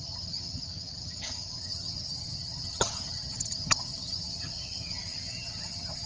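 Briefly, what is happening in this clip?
Steady high-pitched drone of forest insects over a low rumble, broken by a few sharp clicks or snaps.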